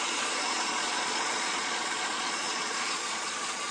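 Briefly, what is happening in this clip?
Cordless drill motor running steadily under load, spinning a homemade centrifugal water pump, with water gushing from the pump's outlet and splashing onto the ground.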